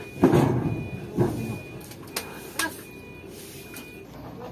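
Heavy steel leaf-spring pack of a truck's tandem being shifted by hand and set onto the axle's spring seat: a loud metal clunk about half a second in, then a few lighter knocks.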